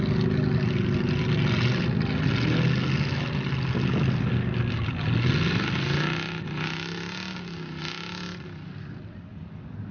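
Lifted square-body Chevy Blazer mud truck's engine running hard as it churns through deep mud: a steady drone for the first half, then the pitch dips and rises as the throttle goes up and down, fading as the truck pulls away. Bursts of rushing noise come from the tyres slinging mud.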